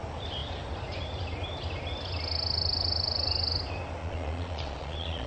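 Outdoor ambience of birds calling: scattered short high chirps, and a rapid high trill lasting about a second and a half in the middle, over a steady low hum.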